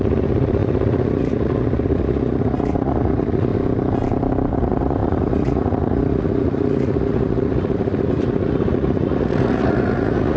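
Yamaha Vixion's single-cylinder four-stroke engine, bored and stroked up to about 200 cc, running under throttle as the motorcycle is ridden; its exhaust note holds fairly steady.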